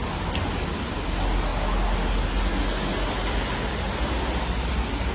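Steady rushing noise with a heavy, uneven low rumble: wind buffeting a phone's microphone outdoors.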